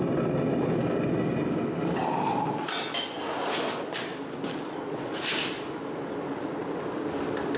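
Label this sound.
foundry burner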